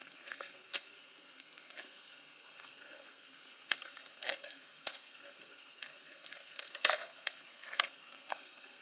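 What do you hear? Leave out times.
Steady high-pitched drone of insects, with scattered sharp clicks and knocks of a knife and large freshwater mussel shells being handled.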